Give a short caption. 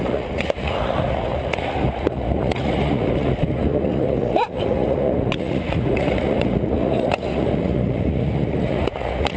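Ice hockey skates carving and scraping on the ice, heard from a camera worn by the skater, with wind rumbling on its microphone and a few sharp knocks of the hockey stick.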